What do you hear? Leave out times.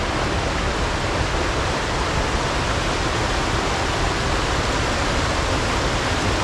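Fast-flowing river rapids rushing steadily.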